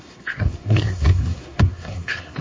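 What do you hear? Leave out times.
Handling noise from a balloon and sellotape being worked close to the microphone: irregular soft thumps, crinkly rustles and sharp clicks.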